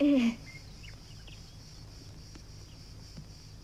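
A brief voiced cry or exclamation about a quarter second in, its pitch dropping at the end. After it only a faint steady high hiss with a few soft ticks.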